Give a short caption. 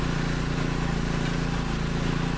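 An engine running steadily, under a continuous hiss of water spraying from a broken, still-pressurised water main.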